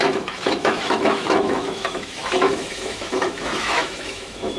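Metal spoon scraping and stirring chopped onions in oil around a steel frying pan, in repeated short strokes, about two to three a second.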